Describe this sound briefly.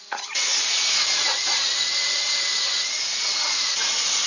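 Makita electric jigsaw cutting wood, its motor whine dipping in pitch again and again as the blade bites.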